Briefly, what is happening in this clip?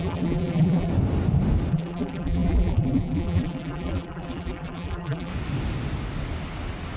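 Heavy rain falling steadily during a thunderstorm.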